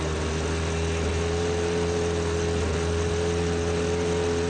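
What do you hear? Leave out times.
1980 Sea King (Chrysler) 15 hp two-cylinder two-stroke outboard running at low throttle and being opened up slowly.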